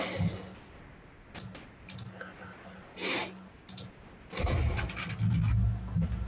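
Scattered clicks of a computer mouse and keyboard, with a couple of breaths. Near the end comes a stretch of low bumps and rumble.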